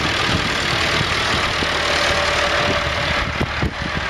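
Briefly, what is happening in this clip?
Vintage tractor engine running steadily as the tractor is driven across a field.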